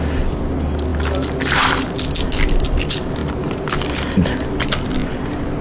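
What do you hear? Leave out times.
Coarse black pepper sprinkled from a small metal scoop onto meat and banana leaves, heard as scattered, irregular light ticks and rustles, together with the crinkle of banana leaves being handled.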